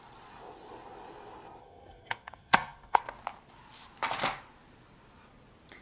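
Clear plastic compartment organizer box being shut: a few sharp plastic clicks and knocks about two seconds in as the lid snaps closed, then a short burst of clicking and rattling about four seconds in.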